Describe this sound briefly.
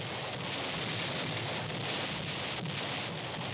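Continuous dense rumble with a crackling edge, the film's sound of a naval bombardment and battle.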